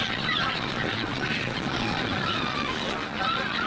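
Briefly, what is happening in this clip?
Canada geese honking amid a flock of gulls calling, a dense chorus of many overlapping bird calls.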